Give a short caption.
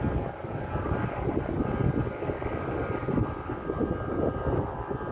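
Strong wind buffeting the microphone in uneven gusts, over a steady droning hum made of several held tones.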